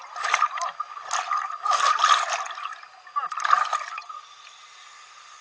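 A scuba diver's exhaled bubbles gurgling out of the regulator underwater, in several bursts that stop about four seconds in, leaving a faint steady tone.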